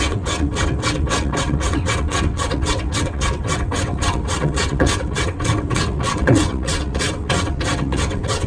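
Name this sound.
ratchet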